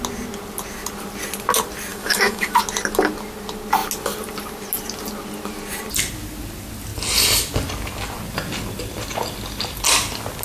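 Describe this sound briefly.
Close-up eating sounds: chopsticks clicking and scraping against a glass bowl of black bean noodles, mixed with chewing.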